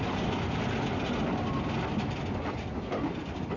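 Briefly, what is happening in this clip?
Vintage K 92 steam locomotive and its open wagon running along the track.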